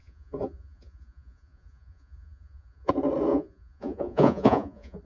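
Small skincare dropper bottles being handled and set down on a surface: a brief knock just under half a second in, then a cluster of knocks and clatter from about two and a half seconds in to near the end.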